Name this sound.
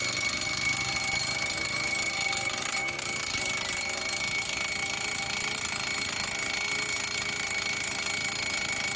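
post driver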